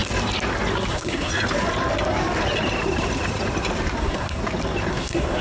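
House crows pecking grain from clay bowls and the concrete floor: scattered sharp beak taps over a steady outdoor hiss, with a faint bird call about two and a half seconds in.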